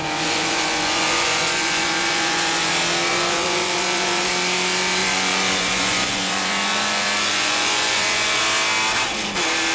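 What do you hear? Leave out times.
Porsche 944 Spec race car's 2.5-litre four-cylinder engine heard from inside the cockpit under hard acceleration.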